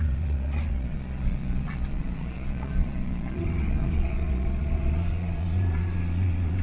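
Vehicle engine running steadily, heard from inside the cab while driving slowly on a rutted dirt track, with occasional knocks and rattles. The engine note shifts slightly about three seconds in.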